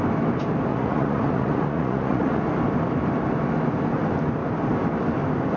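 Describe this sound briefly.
Steady cabin noise inside an Airbus A320-214 in flight: the drone of its CFM56 turbofan engines and the rush of air past the fuselage.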